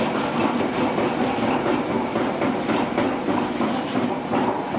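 Centrifugal deoiling machine running with its empty stainless steel basket spinning at speed: a steady mechanical running noise with a dense, fast rattle.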